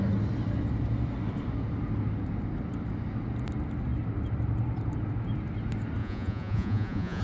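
Steady outdoor background noise with a low, even hum, of the kind street traffic makes, and two faint clicks about four and six seconds in.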